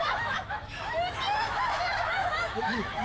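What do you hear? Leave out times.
Many people laughing together.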